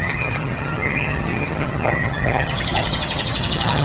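Small songbirds chirping, then a fast, high trill starting about two and a half seconds in that stops abruptly near the end.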